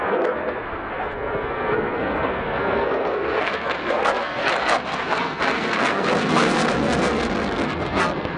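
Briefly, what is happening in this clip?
Jet noise from a Swiss Air Force F/A-18C Hornet's two General Electric F404 engines during a display pass: a loud, steady rush.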